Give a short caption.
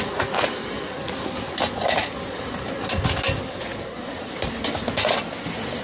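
Scattered knocks and clatter as a shop vacuum's plastic head is lifted off its tank and set down.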